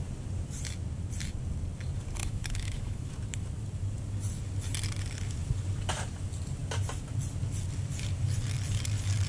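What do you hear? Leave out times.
Short hissing bursts of an aerosol spray-paint can, many of them at irregular intervals, over a steady low rumble of wind buffeting the action camera's microphone.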